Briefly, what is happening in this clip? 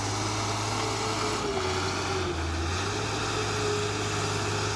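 Komatsu D53A crawler bulldozer's diesel engine running under load while it pushes earth with its blade, a steady low drone with its pitch wavering up and down.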